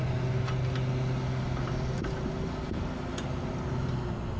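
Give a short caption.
Metal hardware and climbing gear clinking and tapping against a steel tower, in many sharp irregular ticks.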